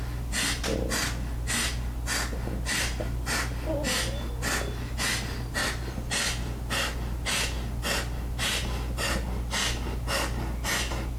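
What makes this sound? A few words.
breathing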